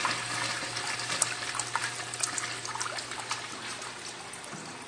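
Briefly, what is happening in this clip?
Manual flushometer valve on a wall-hung urinal flushing.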